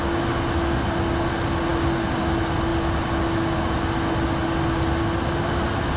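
Flight-deck noise of a Bombardier Challenger business jet in flight: a steady rush of air with a steady hum running through it.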